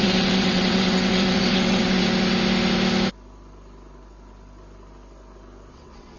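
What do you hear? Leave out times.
Sandblasting cabinet in use: a loud, steady hiss of compressed air and abrasive from the blast nozzle over a humming motor.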